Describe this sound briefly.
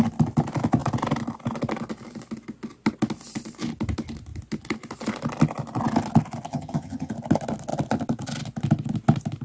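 Fingertips and a plastic diamond-painting pen rubbed and scraped across the faceted resin drills of a diamond painting, a dense crackly scratching with a few short pauses.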